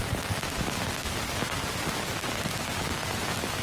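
Old-film crackle effect: a steady faint hiss with scattered sharp clicks and pops.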